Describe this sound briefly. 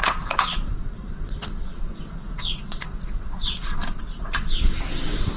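Hand-handling of small hardware: a phenolic caster wheel, steel washers and a spacer sliding and clicking on a steel axle.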